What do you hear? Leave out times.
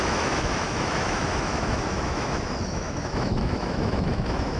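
Steady rush of wind and road noise from a 2006 Porsche Cayman S driving at about 45–55 mph, with wind buffeting the microphone.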